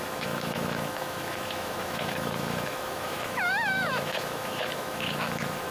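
Mother cat purring in slow pulses that swell and fade about once a second, with small clicks. About three and a half seconds in, a newborn kitten gives one short, wavering high-pitched mew.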